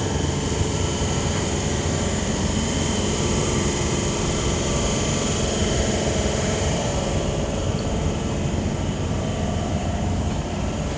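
Steady hum of a V-set intercity electric train standing at the platform, its onboard equipment running.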